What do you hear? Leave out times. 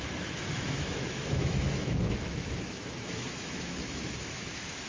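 Steady rain falling throughout.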